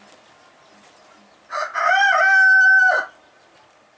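A rooster crowing once: a loud crow of about a second and a half that rises through a few short notes into one long held note.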